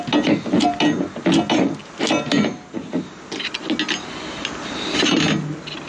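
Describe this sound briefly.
A hand tool working a bolt in a metal railing stanchion base.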